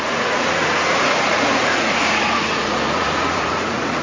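Street traffic: a motor vehicle's engine passing close by, its noise swelling over the first second or two and then easing off.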